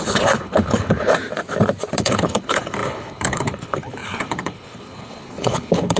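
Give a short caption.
Irregular clicks, knocks and rattles of hand work on a car's steering column: a metal socket wrench on the fixing bolts and the plastic column trim being fitted back around the ignition switch.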